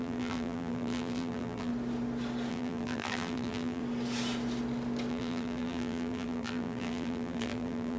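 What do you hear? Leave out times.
Stiff card stock petals rustling and crackling as they are pressed and held together by hand.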